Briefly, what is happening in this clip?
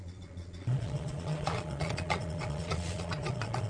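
Silicone-coated wire whisk beating a runny cake batter in a glass bowl.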